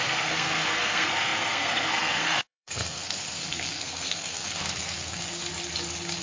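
Oil sizzling in an iron kadai, first with cauliflower and potato pieces frying, then with sliced onions and bay leaves, under a faint steady low hum. About two and a half seconds in, the sound cuts out for a moment and comes back a little quieter.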